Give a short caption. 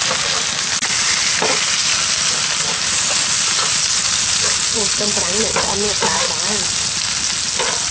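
Beef slices and onion rings sizzling in a large black pan.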